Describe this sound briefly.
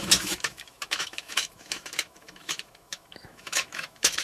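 Hard plastic parts of a Transformers Devastator action figure clicking and clattering as they are handled and fitted together.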